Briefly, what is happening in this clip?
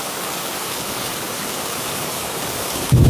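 Heavy rain falling steadily, with thunder.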